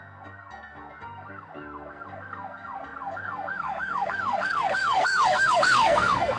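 Emergency-vehicle siren in a fast yelp, about three to four wails a second, growing louder until about five and a half seconds in, then dropping in pitch and fading near the end, as a passing vehicle would.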